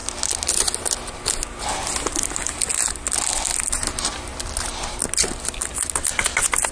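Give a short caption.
Clear packing tape being pulled, torn and pressed onto a crinkly plastic cover wrapped around a folded soft top: scattered rips and crinkling.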